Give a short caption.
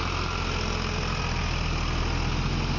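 Eicher 557 4WD tractor's three-cylinder diesel engine running steadily under load as the tractor works a flooded paddy field.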